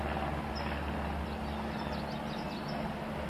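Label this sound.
engine hum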